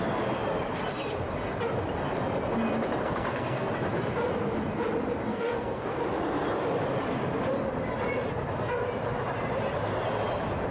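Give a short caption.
Double-stack intermodal container train passing: the steady, loud rumble of its steel wheels rolling over the rails.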